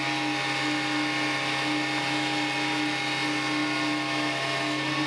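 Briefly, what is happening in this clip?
Metabo DH330 thickness planer running with no board in it, a steady machine hum after the cut has finished.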